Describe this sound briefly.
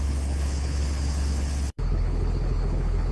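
Fishing boat's engine running steadily under way, a loud, even low hum.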